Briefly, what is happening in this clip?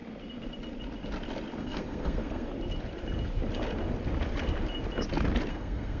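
Electric mountain bike riding down a dirt singletrack: tyres rumbling over the dirt, with the bike rattling and clattering over the bumps.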